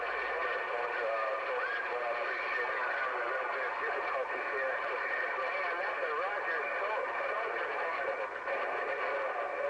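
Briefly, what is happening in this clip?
Uniden HR2510 10-meter radio's speaker carrying a steady jumble of overlapping, hard-to-make-out voices from distant stations, thin and telephone-like in tone.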